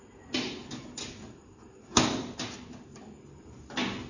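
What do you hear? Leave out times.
Sheet-metal stovetop oven door being unlatched and swung open by its knob latch. A few light clicks come first.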